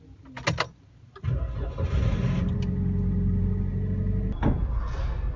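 Two sharp clicks, then a Toyota car engine starts about one and a half seconds in and settles into a steady low idle. A sharp knock comes near the end.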